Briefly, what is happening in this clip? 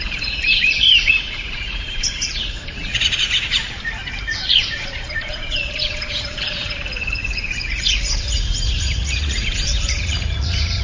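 Several birds chirping and calling, many short, overlapping chirps and rising and falling calls, with a faint low rumble beneath.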